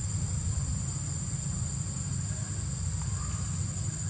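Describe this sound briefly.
Steady high-pitched drone of forest insects, with a low rumble underneath.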